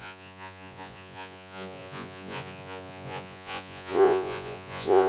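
Trained protection dog panting and whimpering faintly, with two short, louder cries about three and a half and four and a half seconds in.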